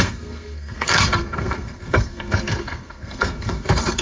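New spark plug being screwed into a Stihl 023 C chainsaw's cylinder with a T-handle combination wrench: a string of metal clicks and knocks, the loudest about a second in.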